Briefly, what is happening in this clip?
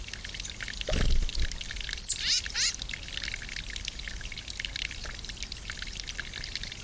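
Water trickling and splashing from a birdbath spout into its basin.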